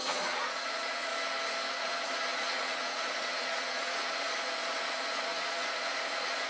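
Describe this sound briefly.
Metal lathe running, its four-jaw chuck spinning while a drill held in the tailstock chuck feeds into the workpiece.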